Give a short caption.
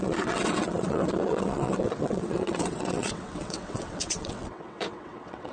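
Pen nib scratching across paper in quick, dense strokes of line drawing.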